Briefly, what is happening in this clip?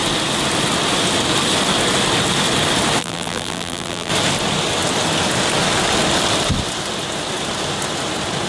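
Very heavy rain falling steadily: a dense, even hiss of a downpour.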